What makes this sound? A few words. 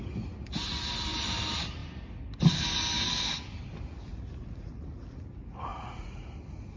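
electric screwdriver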